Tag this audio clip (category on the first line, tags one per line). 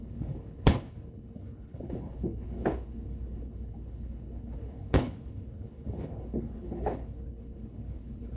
Sound effects > Objects / House appliances
refrigerator
close
door
foley
fridge
Phone-recording
open